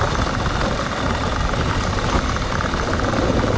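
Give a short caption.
Dual-sport adventure motorcycle riding along at a steady pace: the engine runs with a dense rush of noise that stays even throughout, with no change in revs.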